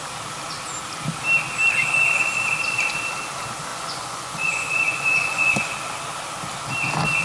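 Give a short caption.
Woodland ambience.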